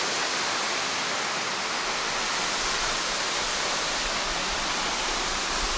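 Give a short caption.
Waterfall cascading down a rock face into a plunge pool: a steady, dense rush of falling water.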